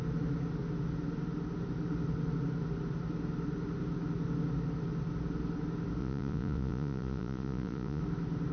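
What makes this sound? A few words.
boat engine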